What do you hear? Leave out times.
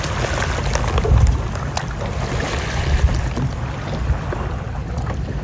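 Wind buffeting the microphone aboard a boat on open sea: a steady rushing rumble with a few louder gusty thumps.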